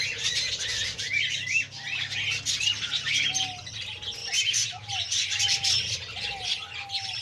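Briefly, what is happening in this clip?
A flock of budgerigars chattering together: a steady, dense stream of quick, high chirps and warbles, many birds calling over one another.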